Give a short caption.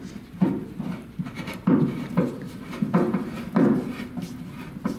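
Screwdriver driving screws into the sheet-metal control plate of a propane furnace: scattered metal clicks, knocks and scrapes.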